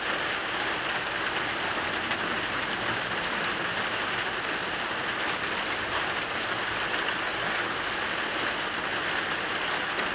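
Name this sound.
rain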